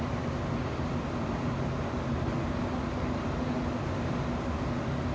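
Rubber-tyred Montreal metro train running at speed through a tunnel: a steady rushing running noise with a constant low hum.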